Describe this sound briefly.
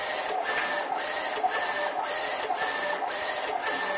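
BYC168 UV flatbed printer printing onto bottles held on its rotary cylinder attachment.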